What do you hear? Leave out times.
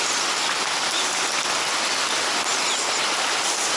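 Light rain falling on the water and wet concrete: a steady even hiss with a few faint ticks.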